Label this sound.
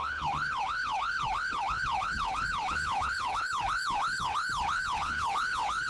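siren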